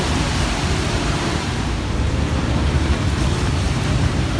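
Heavy rain falling, a steady hiss with a low rumble underneath.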